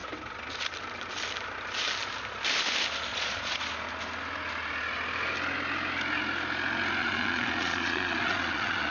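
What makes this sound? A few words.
tractor engine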